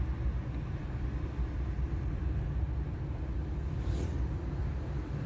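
Steady low engine and road rumble inside a moving car, with a brief faint hiss about four seconds in.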